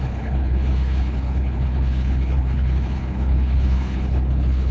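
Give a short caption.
A 25 hp outboard motor running steadily, pushing a small jon boat along at speed.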